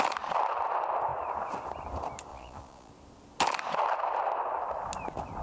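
Two pistol shots from a 9 mm Beretta 92FS, about three and a half seconds apart, each followed by a long rolling echo.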